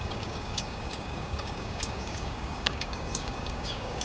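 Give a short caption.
Garden birds chirping in short, irregular calls throughout, over a steady low rumble, with a few sharp clicks.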